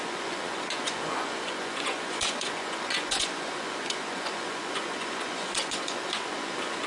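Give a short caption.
Computer keyboard keys clicking, sometimes singly and sometimes in quick runs of several presses, while stepping through BIOS setup menus. A steady hum runs underneath.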